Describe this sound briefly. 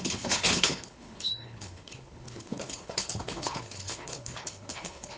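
Toy poodles' claws clicking quickly on a hard, glossy floor as they run.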